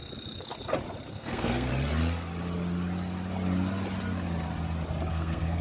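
Land Rover Discovery 2 Td5's five-cylinder turbodiesel revving up about a second in and then holding steady revs under load as it drives through deep mud. A single sharp knock comes about half a second in, before the revs rise.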